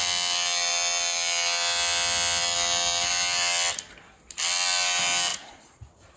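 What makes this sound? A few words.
beard trimmer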